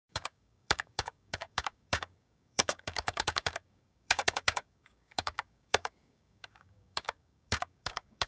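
A series of sharp, irregular clicks and taps, some single and some in quick runs of several a second.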